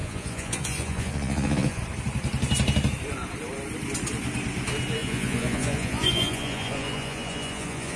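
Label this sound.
motorcycle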